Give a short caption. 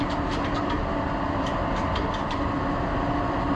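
Steady industrial machinery drone with a constant hum, the background of a printing-press room.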